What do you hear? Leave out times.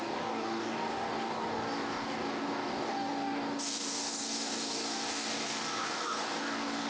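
New York City subway trains running past: a steady, loud rumble of cars on the rails.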